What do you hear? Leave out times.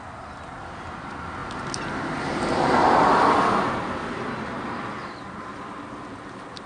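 A car passing by.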